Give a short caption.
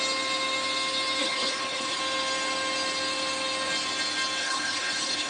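CNC router spindle milling into a wooden panel, cutting a recess for a side handle: a steady high whine over the constant rasp of the cutter in the wood. It starts abruptly and runs level with no change in pitch.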